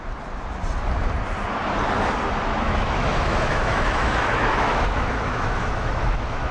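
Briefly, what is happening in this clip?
Articulated city bus driving past and pulling away in street traffic. Heavy wind buffets the unshielded microphone throughout.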